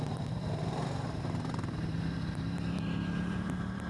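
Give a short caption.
ATV engine idling.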